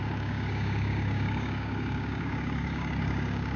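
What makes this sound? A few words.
tractor engine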